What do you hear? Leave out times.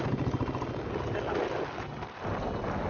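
Motorcycle engine running while riding, with a steady low hum under road and wind noise.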